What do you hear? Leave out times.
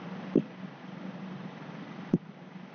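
Computer mouse clicking.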